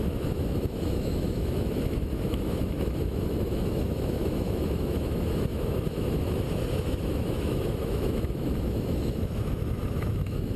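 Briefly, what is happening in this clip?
Subaru Impreza rally car driven hard on loose gravel: its flat-four engine runs under load beneath a heavy, steady rumble of tyres and gravel.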